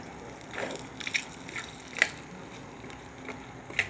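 A few light clicks and soft wet sounds from a spatula moving through a pan of chicken, potato and carrot stew in watery broth. The clicks are scattered, about five in all.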